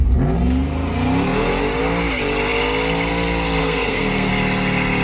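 Cammed GM 5.3-litre V8 truck engine, not yet tuned, revving up over about two seconds. After a brief dip it climbs and holds higher revs, then drops about four seconds in and runs steadier at lower revs.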